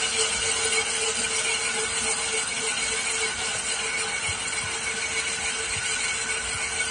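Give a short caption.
Krot electric cultivator, its motor driven through a frequency converter, running with a steady high whine as it tills soil.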